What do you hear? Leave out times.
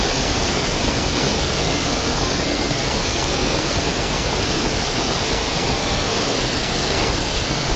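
Small stream cascading over mossy rocks into a pool: a steady, even rush of falling water that stays the same throughout.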